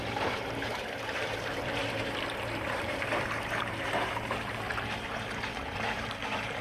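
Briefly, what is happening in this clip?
Water lapping and trickling at a lake's edge, with a faint steady hum from a small radio-controlled bait boat running on the water.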